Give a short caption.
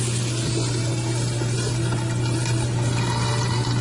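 Steak sizzling as it sears in a grill pan: a steady frying hiss, with a low steady hum underneath.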